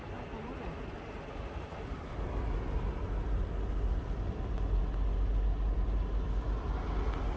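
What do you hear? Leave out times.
Car travelling on a highway, heard from inside the cabin.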